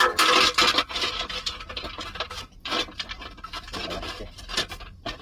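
Large river stones scraping and grinding against each other and a metal basin as they are set in by hand. It is loudest in a harsh burst about a quarter second in, followed by a series of smaller scrapes and knocks.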